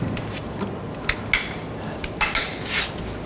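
A handful of light metallic clinks, a couple of them ringing briefly, and a short scrape, from a screw jack being lowered away from an engine's oil pan.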